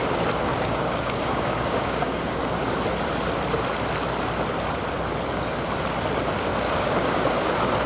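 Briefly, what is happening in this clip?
Steady wash of sea water on the shore with wind noise on the microphone.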